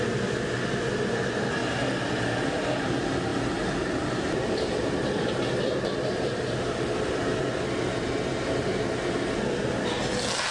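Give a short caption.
Steady rushing, watery kitchen noise, like a large pot boiling hard on a gas burner.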